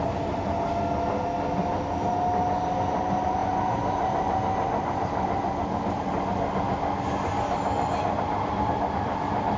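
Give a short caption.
Interior running noise of a Singapore MRT electric train.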